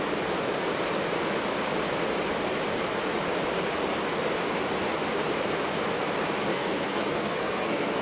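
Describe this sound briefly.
Steady rushing of river water, an even hiss that neither rises nor falls.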